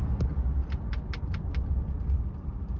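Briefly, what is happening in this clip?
Low, steady road rumble inside a moving car's cabin.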